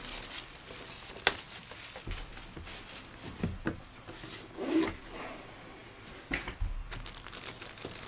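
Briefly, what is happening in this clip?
Clear plastic wrapping around a jersey crinkling and tearing as it is handled and opened, in irregular rustles with scattered sharper crackles.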